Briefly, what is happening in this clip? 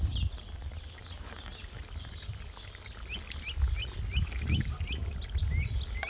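Chicken and onions frying in a cast-iron cauldron over a wood fire, sizzling and bubbling, with a few sharp knocks of a utensil against the pot. Birds chirp and sing throughout.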